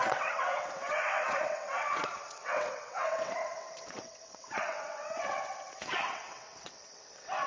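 A pack of beagles baying and bawling in repeated, overlapping calls at several pitches: hounds giving voice while running a rabbit's track.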